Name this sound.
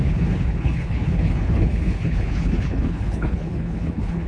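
train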